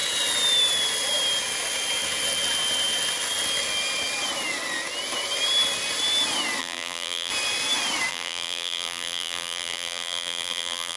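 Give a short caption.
Hand-held electric power tool working wood, with a high motor whine.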